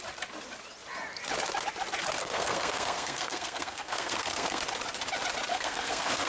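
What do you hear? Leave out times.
Domestic pigeons in a loft flapping and fluttering their wings, with some cooing.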